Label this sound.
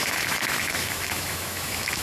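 pouring water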